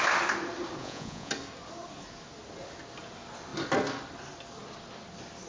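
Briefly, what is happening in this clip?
Room sound of an audience waiting in an auditorium.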